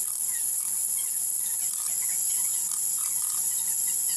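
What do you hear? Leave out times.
Steady electrical hum and hiss, with scattered small clicks and rustles as the plastic headgear of a welding helmet is handled and adjusted.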